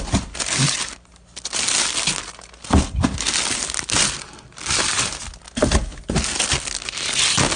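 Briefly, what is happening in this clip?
Clear plastic bags crinkling and rustling in repeated bursts as bagged shirts are handled and shuffled, with a few light knocks among them.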